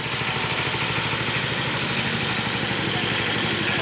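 Old-model belt-driven paddy threshing machine and its engine running steadily, with a fast, even beat.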